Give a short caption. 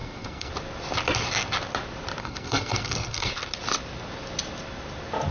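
Scissors snipping at the tape on a small cardboard box.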